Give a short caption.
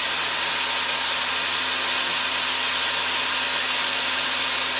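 Benchtop table saw running steadily with a high motor whine while a board is ripped lengthwise through the blade.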